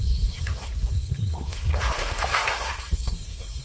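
Water splashing and dripping as a heavy keep net full of crucian carp is hauled up out of the water, with the fish thrashing inside it. Short splashes come and go over a low steady rumble.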